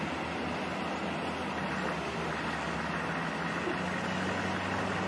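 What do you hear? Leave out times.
Wheel loaders' diesel engines working snow.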